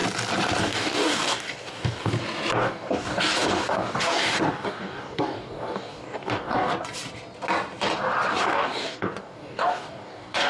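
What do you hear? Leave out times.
Plastic shrink wrap being cut and pulled off a cardboard trading-card box.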